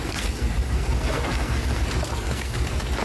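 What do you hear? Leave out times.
Fish splashing and thrashing in shallow muddy water while men grab them by hand, many short irregular splashes over a steady low rumble.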